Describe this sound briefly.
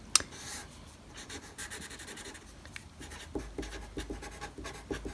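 Felt-tip marker writing on paper: a run of short, faint scratching strokes as two words are lettered out.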